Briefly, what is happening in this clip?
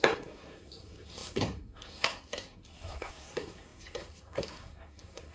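Hard plastic toy figures and pieces being handled, clicking and knocking against each other and against a wooden floor. There are a handful of separate knocks.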